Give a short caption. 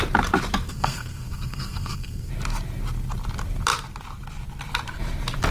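Handling noise from unpacking a plastic toy drone and its parts in a styrofoam tray: scraping, rustling and crinkling of plastic packaging.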